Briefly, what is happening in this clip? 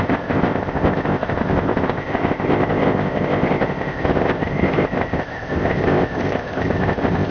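Yamaha Wild Star cruiser's V-twin engine running steadily at road speed, mixed with wind rushing over the microphone.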